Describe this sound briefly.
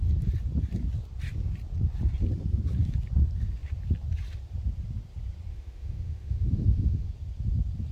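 An irregular low rumble on the microphone that keeps rising and falling, with a few faint high ticks.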